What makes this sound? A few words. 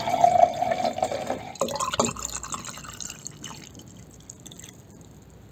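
liquid pouring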